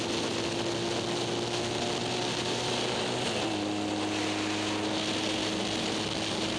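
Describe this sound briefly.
Racing sidecar's motorcycle engine running hard at speed, heard on board over a steady rush of wind and road noise. The engine note mostly holds steady.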